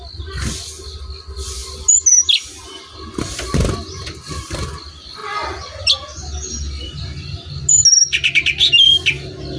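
Brown-chested jungle flycatcher singing in full voice: sharp, high sliding notes about one and a half seconds in, then a fast, loud run of rapid notes about seven and a half seconds in, with softer calls between.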